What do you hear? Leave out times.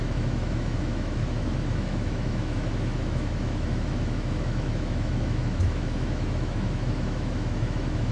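2009 New Flyer D40LFR transit bus heard from on board, its Cummins ISL diesel engine running with a steady low drone.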